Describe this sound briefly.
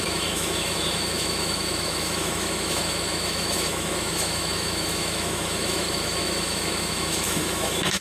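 Two-stroke petrol mix trickling from a plastic bottle into a brush cutter's plastic fuel tank. Over it runs a steady insect chirring, a high note with short regular breaks.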